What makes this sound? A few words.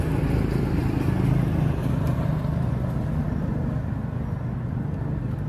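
vehicle engine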